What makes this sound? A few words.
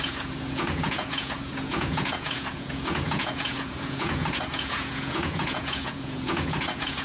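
press machine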